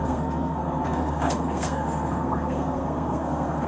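Steady low drone of an idling ambulance, heard from inside the patient compartment, with a couple of faint clicks about one and a half seconds in.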